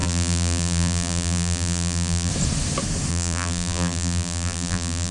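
Steady open-air background noise, a low rumble with a hiss over it, and a few faint short calls scattered through it.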